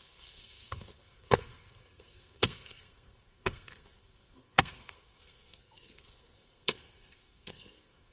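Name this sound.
hoe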